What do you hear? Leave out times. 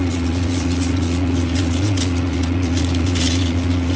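Ribbon rustling and ticking as it is handled, looped and pulled snug, over a steady low hum.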